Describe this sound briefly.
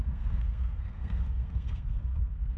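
Vehicle driving over a rough, rocky dirt trail, heard from inside the cab: a steady low engine and tyre rumble with scattered small knocks and rattles.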